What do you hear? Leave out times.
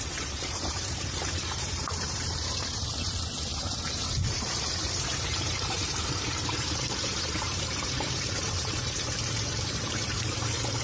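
Shallow woodland creek trickling over rocks, a steady even hiss of running water. A few sharp brief knocks stand out.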